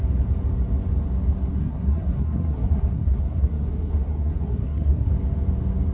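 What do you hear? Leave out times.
Steady cabin noise of a Bombardier CRJ-700 taxiing: its rear-mounted GE CF34 turbofans running at idle, heard from inside the cabin as a low rumble with a steady hum of several tones and no change in pitch.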